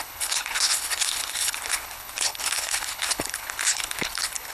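A sheet of white paper being folded and creased by hand into an origami paper cube: soft crinkling with scattered sharp little crackles as the folds are pressed.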